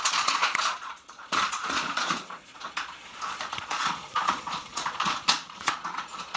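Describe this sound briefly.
Dog working a Nina Ottosson plastic treat puzzle: hard plastic lids knocking and clattering against the board and the wooden floor as it noses them off the treat wells, in a rapid irregular string of clicks with short pauses.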